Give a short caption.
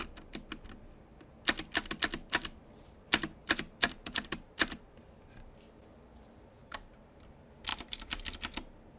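Typing on a mechanical keyboard with clicky Cherry MX Blue switches: sharp key clicks in bursts of fast keystrokes with short pauses between.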